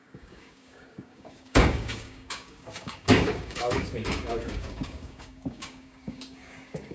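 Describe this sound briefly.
Door handling and footsteps in an empty hallway: scattered knocks and clicks as a door is pushed open and people walk through.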